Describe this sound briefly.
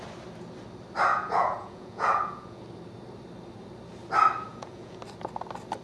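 Dog barking: about nine short barks, several coming in quick pairs, with pauses between.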